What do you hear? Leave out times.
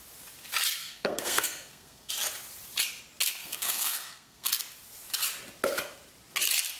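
Small steel trowel scraping and spreading cement patching mortar over a pitted concrete floor.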